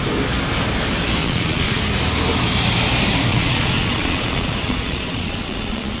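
Traffic on a rain-wet road: a passing vehicle's tyre hiss swells and fades, loudest about three seconds in, over a low steady rumble.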